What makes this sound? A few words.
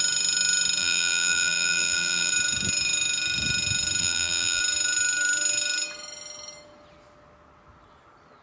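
crossing bell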